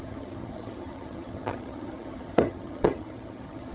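A small bowl of kosher salt being emptied into a stainless stockpot and put down: a faint tap, then two sharp knocks about half a second apart, over a steady low room hum.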